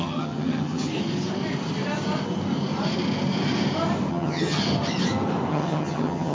Ten Katestraat, Amsterdam, Niederlande - 90s - Ten Katestraat
Tram, Amsterdam, Straßenbahn, Line 17 Lijn 17
Amsterdam, Netherlands